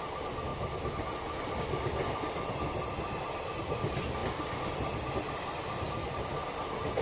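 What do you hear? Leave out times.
Passenger coaches of an Indian Railways Intercity express rolling past, their wheels running on the rails in a continuous rumble, with a thin steady high whine over it.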